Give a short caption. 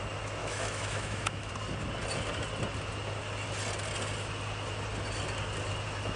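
Ex-SNCB series 73 diesel shunting locomotive moving slowly.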